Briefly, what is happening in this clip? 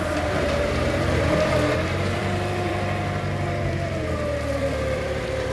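Nissan propane forklift running, its engine speed rising and falling as it manoeuvres with a load.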